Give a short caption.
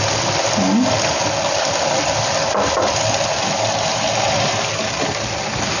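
Hot oil sizzling steadily in a frying pan.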